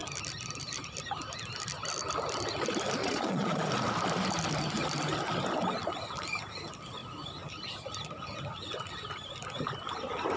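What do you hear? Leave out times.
Small waves washing on a pebble shore, mixed with wind buffeting and rubbing on a handheld phone microphone.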